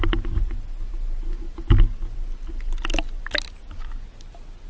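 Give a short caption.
Pond water splashing and sloshing close to the microphone, in short irregular bursts, over a steady wind rumble.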